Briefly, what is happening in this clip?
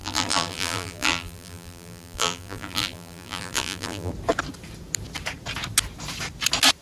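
Ratchet wrench clicking in short, irregular runs as the engine's bedplate bolts are tightened to torque.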